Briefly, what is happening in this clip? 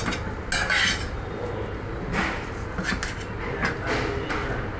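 Metal spatula clinking and scraping against a stainless steel pan as a mashed-potato filling is stirred and pressed.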